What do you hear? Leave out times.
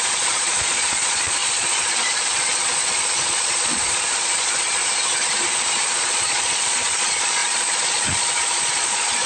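Compressed air hissing steadily through a gravity-feed spray gun as top coat is sprayed.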